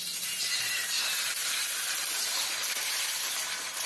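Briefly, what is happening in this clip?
An egg frying in a dry, oil-free stainless-steel wok.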